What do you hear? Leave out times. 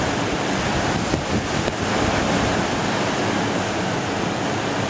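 Caribbean Sea surf breaking and washing onto the shore: a steady rushing of large breakers and foam.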